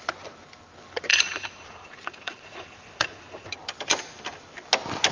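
Scattered metallic clicks and clinks of hand tools being worked on an ATV shock absorber's mounting bolt, a wrench being fitted to hold the bolt. A sharper knock comes about a second in and another about four seconds in.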